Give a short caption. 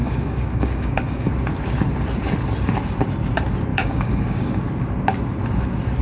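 A utensil stirring a thick batter of grated sweet potato, flour and egg in a mixing bowl, with irregular sharp clicks as it knocks against the bowl's side.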